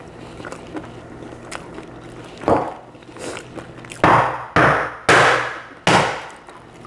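Boiled giant lobster claw being pounded to crack its shell: a lighter knock, then five hard blows about half a second to a second apart, each ringing out briefly.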